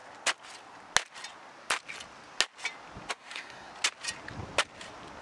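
Fresh kitchen scraps and fruit in a compost pile being chopped up with a hand tool: a steady run of sharp strikes, roughly one every three-quarters of a second.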